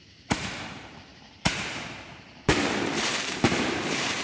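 Six-inch aerial canister firework shells going off: four sharp booms about a second apart, each trailing off in a long rolling echo. The last two come close together, with the sound staying dense and loud between them.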